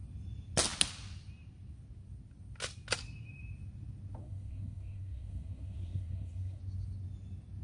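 A shot from a Crosman 622 CO2-powered .22 pump-action pellet rifle: two sharp cracks a fraction of a second apart about half a second in. About two seconds later come two quieter clacks, the pump action being worked to chamber the next pellet from the rotary clip.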